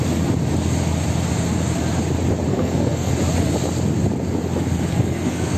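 Outrigger fishing boat's engine running steadily at cruising speed, a low even drone, mixed with wind rushing over the microphone and water splashing off the hull in choppy sea.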